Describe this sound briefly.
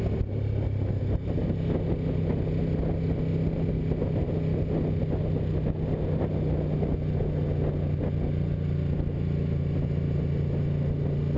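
Ducati 900FE's air-cooled 90-degree L-twin engine running steadily under way, heard from the rider's seat.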